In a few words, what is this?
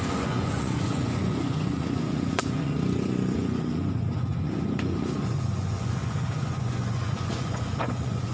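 engine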